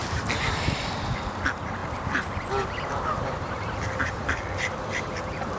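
Mallard ducks quacking, short calls scattered through the whole stretch over a steady background hiss.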